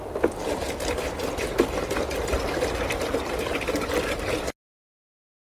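Water being poured from a large plastic bottle into a clear plastic bottle, a steady splashing pour with many small splashes. It cuts off abruptly about four and a half seconds in.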